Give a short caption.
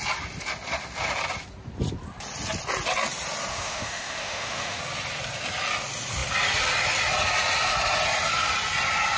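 Water jet hissing and splashing from a homemade electric pressure washer's spray gun, rising and falling unevenly.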